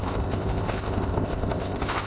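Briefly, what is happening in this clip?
Steady loud rumble of wind buffeting the microphone during a ride, with occasional faint short ticks.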